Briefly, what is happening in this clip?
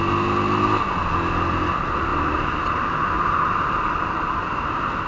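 Motorcycle engine accelerating.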